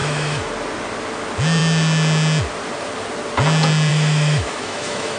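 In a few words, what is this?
mobile phone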